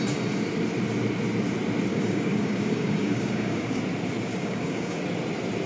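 Automatic car wash running: spinning cloth brushes and water spray make a steady rushing noise with a low rumble.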